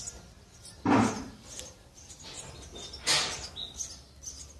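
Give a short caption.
Sparrows cheeping at a nest: many short, high, rapid chirps, the begging calls of chicks being fed by a parent at the nest entrance.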